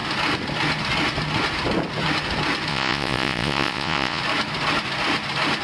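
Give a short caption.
Large antique multi-cylinder stationary engine running steadily, a dense, even mechanical clatter with a constant low hum.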